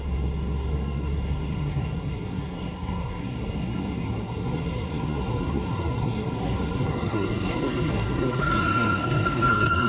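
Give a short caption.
JR Freight EH200 electric locomotive creeping through the depot's pointwork, its wheel flanges squealing on the tight curves in long, steady high-pitched tones.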